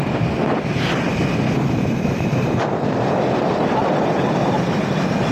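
Steady wind rush on the microphone from riding a motorcycle, with the bike's running and road noise underneath. One short click about two and a half seconds in.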